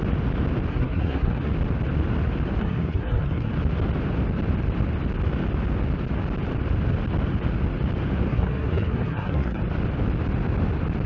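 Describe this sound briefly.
Steady wind rush buffeting the onboard microphone of a Kawasaki Z750S at a constant cruising speed, with the bike's inline-four engine running underneath.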